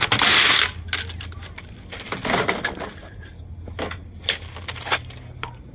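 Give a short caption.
Small metal objects clinking and rattling as they are handled.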